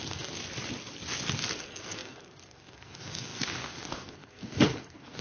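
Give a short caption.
Black plastic bags and woven plastic sacks crinkling and rustling as they are handled and pulled at, in irregular bursts with a few sharp crackles.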